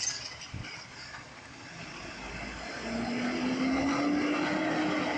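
A motor vehicle engine speeding up: a rising hum grows louder about three seconds in, peaks, then eases off slightly near the end.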